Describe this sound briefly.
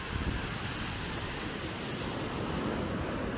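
Sea waves breaking and washing on the shore in a steady rush.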